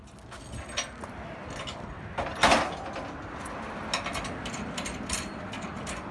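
Metal clanks and chain rattling as a U-Haul tow dolly's coupler is worked onto an SUV's hitch ball, with a loud clatter nearly two and a half seconds in, over steady background noise.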